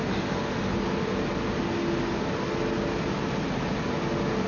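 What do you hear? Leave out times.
Steady machine hum with several held tones from a stationary Arlanda Express electric train's onboard equipment, mixed with the underground station's ventilation.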